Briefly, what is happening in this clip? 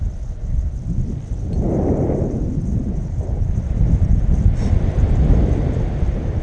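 Wind rushing over the camera microphone in paragliding flight: a loud, low, irregularly gusting rumble.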